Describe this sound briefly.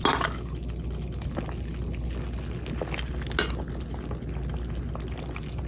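Metal ladle clinking against a stainless steel pot and a ceramic bowl while beef meatballs are dished up.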